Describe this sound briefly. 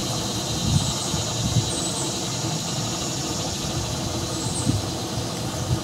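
Steady insect chorus, a fast pulsing high trill of crickets or katydids. A few short, very high chirps sound over it, along with a low background rumble.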